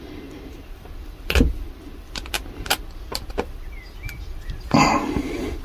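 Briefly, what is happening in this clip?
Small metallic clicks and scrapes of a thin metal padlock shim being worked into the shackle gap of a clear acrylic practice padlock.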